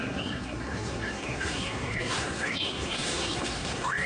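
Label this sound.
birds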